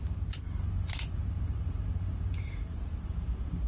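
Ozark Trail folding knife's D2 steel blade being flicked open and shut on its ball-bearing pivot: three sharp clicks in the first second or so as the blade snaps into place, then a fainter short rasp about two and a half seconds in.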